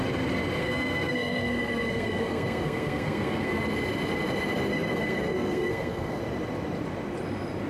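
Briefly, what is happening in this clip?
Southern Class 377 Electrostar electric multiple unit arriving and slowing to a stop, its traction motors giving a slowly falling whine as it brakes.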